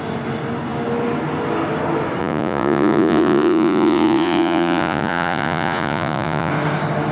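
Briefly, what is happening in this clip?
Cars lapping a road-course race track, engines running hard, their pitch rising and falling as one car after another passes.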